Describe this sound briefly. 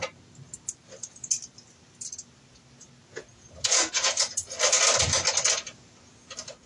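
Bursts of metallic clicking and rattling as a Romex cable connector and cable are worked into a knockout at the bottom of a metal breaker panel enclosure.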